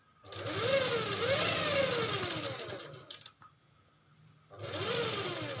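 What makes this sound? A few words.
sewing machine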